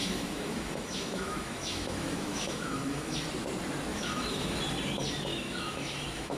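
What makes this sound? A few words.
bird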